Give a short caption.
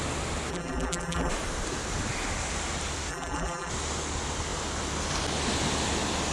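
Ocean surf washing onto the beach, steady and full, with wind buffeting the microphone as a constant low rumble.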